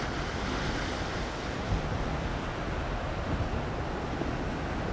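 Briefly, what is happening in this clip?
Ocean surf washing against black lava rocks.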